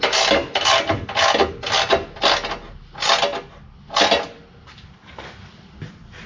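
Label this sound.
ratchet wrench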